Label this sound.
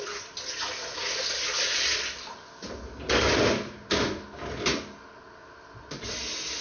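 kitchen tap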